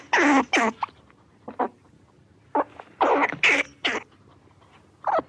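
Fox squirrel barking: harsh, rasping alarm calls in quick groups of two to four, a single one about one and a half seconds in, and a last pair near the end.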